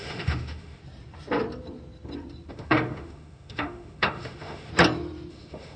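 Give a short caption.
Irregular knocks and clatter, with rubbing between, from hands working a rubber drive belt off a lawnmower transaxle's pulley and knocking it against the metal frame. There are about seven or eight separate knocks.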